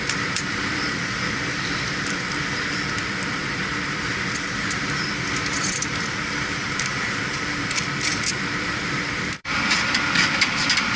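Small metallic clicks and jingles of wire terminals and connectors being handled on a compressor's wiring, over a steady hiss.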